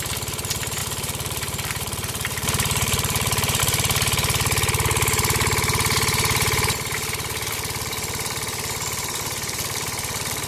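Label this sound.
water pump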